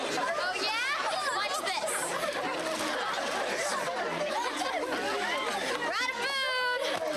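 A crowd of teenagers talking and shouting over one another at a party, many voices at once; one voice lets out a long high shout near the end.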